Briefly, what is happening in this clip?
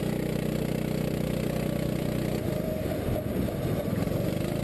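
Kart engine running hard, heard right on board the kart, its pitch falling and rising as the kart slows for corners and accelerates out again.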